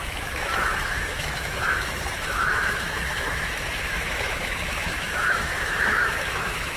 Beselich Niedertiefenbach - night ambience with frogs
frog concert at night, within the village, quite unusual, never heard this here before.
(Sony PCM D50, DPA4060)
Beselich, Germany, 15 May